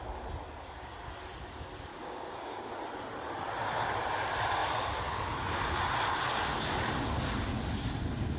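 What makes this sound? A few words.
airplane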